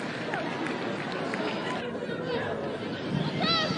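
Football match ambience: a steady haze of crowd and pitch noise with indistinct voices and calls. The background changes about two seconds in, and a few short shouts come near the end.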